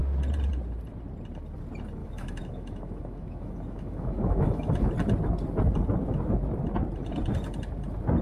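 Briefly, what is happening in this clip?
Military-style Jeep driving on a rough gravel track, its body and fittings rattling and clattering over the bumps above the low running of the engine.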